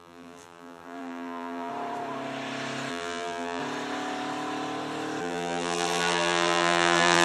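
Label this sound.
rally car engine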